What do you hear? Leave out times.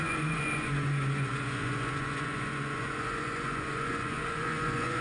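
Snowmobile engine running at a steady cruising speed, heard from the rider's own sled.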